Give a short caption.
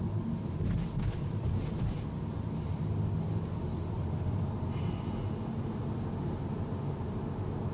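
Steady low rumble of a car's road and engine noise heard inside the cabin while driving.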